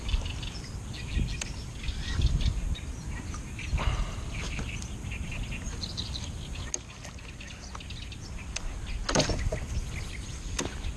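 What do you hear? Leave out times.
Outdoor ambience from a fishing kayak on the water: a low rumbling noise that swells now and then, faint bird calls, and a few sharp clicks and knocks.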